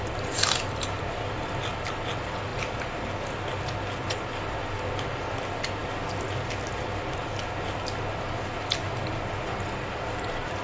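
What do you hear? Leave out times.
Close-up eating sounds of rice mixed by hand with dal and mashed vegetables: soft chewing and fingers squishing rice on the plate.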